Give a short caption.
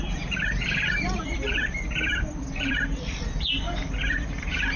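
A group of common (Indian) mynas calling: many short chirps and whistles, one after another and overlapping, over a thin steady high whine.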